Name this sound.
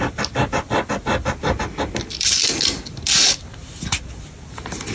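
metal chain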